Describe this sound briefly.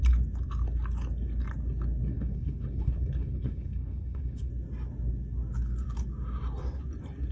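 Close-up chewing and biting of a cooked sausage: wet mouth clicks and smacks.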